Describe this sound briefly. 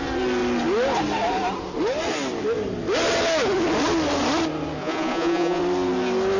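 Historic Formula 1 racing engines at high revs, several cars together.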